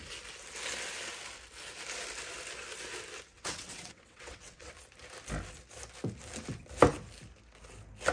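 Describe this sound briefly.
A few sharp clicks of a food container lid being snapped shut.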